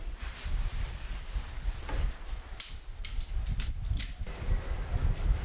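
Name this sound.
tent pole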